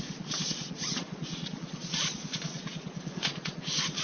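Gloved hands handling a plastic tube and sliding it onto a metal rod: irregular scratchy rustling and rubbing in short bursts.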